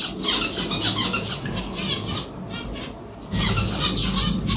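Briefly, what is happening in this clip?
Zebra finches bathing in a water bowl: repeated quick splashing and wing-fluttering in the water, with frequent short, high chirping calls from the birds.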